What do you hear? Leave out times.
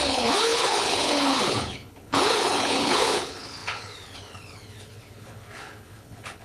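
Corded electric drill boring into the wall.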